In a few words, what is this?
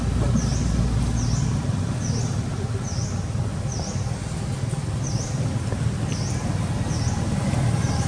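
vehicle engine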